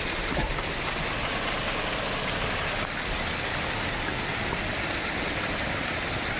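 Shallow stream running over rocks, a steady rushing hiss, with a few faint clicks.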